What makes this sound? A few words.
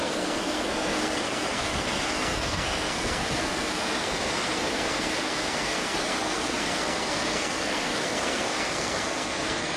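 wind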